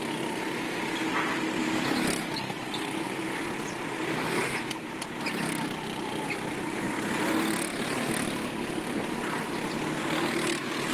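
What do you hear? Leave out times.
Several small go-kart engines running at racing speed as the karts lap the track, swelling each time a kart passes close by.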